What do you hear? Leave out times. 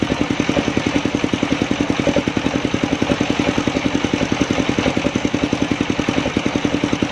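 Engine-driven circular sawmill running steadily with an even, fast-pulsing engine note.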